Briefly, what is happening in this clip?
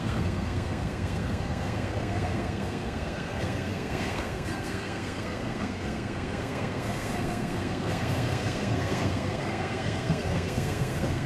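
Double-stack intermodal freight cars rolling past close by: a steady rumble of steel wheels on rail, with irregular clicking over rail joints and faint high squealing tones.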